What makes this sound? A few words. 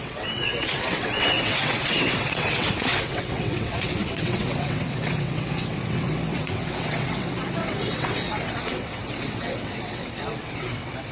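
tree climbing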